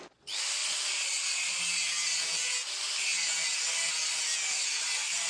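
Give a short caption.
An angle grinder's cut-off disc cuts through a steel saw blade with a steady, high grinding noise.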